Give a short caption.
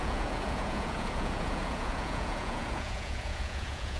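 Road traffic.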